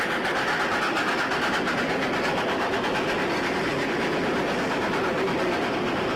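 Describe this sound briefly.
Steam train passing close below on the Folkestone Harbour branch, headed by the three-cylinder Bulleid light Pacific 34067 Tangmere: a loud, continuous din of coaches running on the track and locomotive exhaust.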